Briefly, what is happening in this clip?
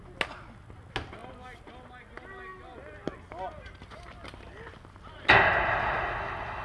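Outdoor softball field sounds: faint distant voices and scattered sharp knocks.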